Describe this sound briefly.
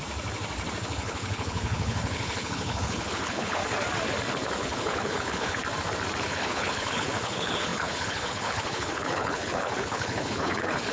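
Wind rushing over the microphone with a steady low engine and road rumble from a vehicle riding along a road.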